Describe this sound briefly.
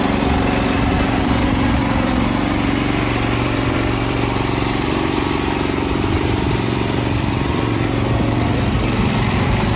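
Dragon PB1000 tracked power barrow's small petrol engine running steadily as the machine drives along with a bucket full of soil.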